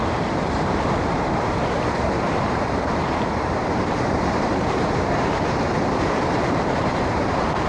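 Small surf waves washing in over a shallow sand flat: a steady rush of water.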